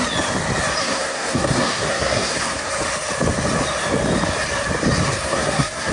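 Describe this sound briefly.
Amtrak passenger train hauled by an ACS-64 electric locomotive passing at speed.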